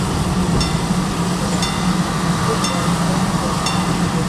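Steam locomotive under way pulling its train, heard from beside the coaches: a steady hiss and low rumble, with a light click about once a second.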